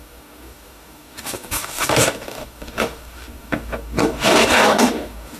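Handling noise from a homemade cardboard MIDI controller: after a quiet second or so, the casing is rubbed and scraped, with a few sharp knocks. A cable plug is pushed in about four seconds in, power-cycling the controller to test its saved settings.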